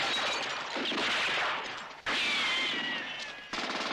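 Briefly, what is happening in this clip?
Film battle gunfire from automatic rifles and machine guns.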